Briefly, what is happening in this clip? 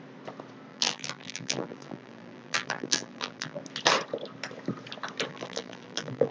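Clear seal tape being peeled off a cardboard smartphone box by hand: scattered crackles and clicks of the tape and the cardboard, over a faint steady hum.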